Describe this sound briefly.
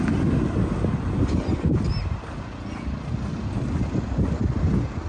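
Outdoor street ambience: a low traffic rumble with wind buffeting the microphone.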